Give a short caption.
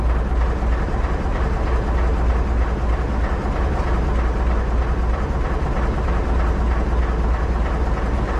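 Pacific National 48 class ALCO locomotive's six-cylinder diesel engine idling, a steady deep throb.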